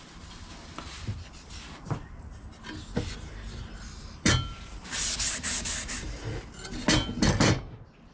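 Cloth rag rubbing oil into a wooden axe handle. There is a sharp knock about four and a half seconds in, and three quick knocks near the end as the saw-blade axe is set down on the wooden workbench.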